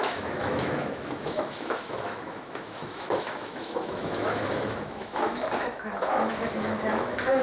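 Indistinct voices with shuffling and handling noises as people move about a small room, and one sharp knock about three seconds in.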